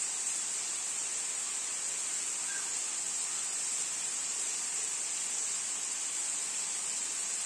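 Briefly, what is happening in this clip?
Heavy rain pouring down in a steady, even hiss.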